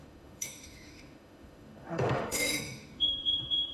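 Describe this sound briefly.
Glassware and dishes clinking on a kitchen counter while tea is poured into a glass tumbler.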